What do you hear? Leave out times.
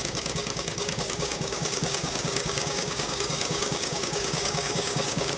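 A Cornely L chainstitch embroidery machine sewing at a steady speed, a fast, even mechanical rhythm from the needle and the spinning wrapping-thread spool as it couches thick furry yarn.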